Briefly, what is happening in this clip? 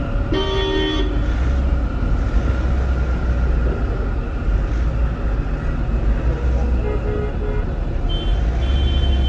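Traffic moving through a flooded road.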